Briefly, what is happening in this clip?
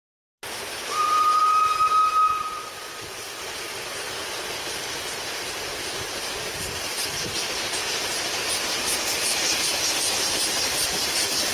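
Double-headed narrow-gauge steam locomotives Palmerston and Taliesin on the move.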